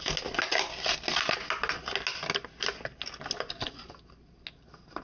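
Stiff plastic blister pack crinkling and crackling as it is peeled away from its cardboard backing card, dense for about three seconds, then thinning to a few scattered clicks, with one sharper click near the end.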